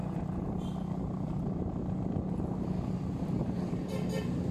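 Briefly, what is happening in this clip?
A motor vehicle's engine running steadily with a constant low hum, under heavy road and wind rumble, heard on the move.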